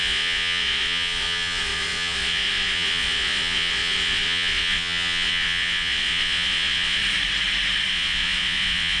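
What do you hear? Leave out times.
Snowmobile engine running at speed.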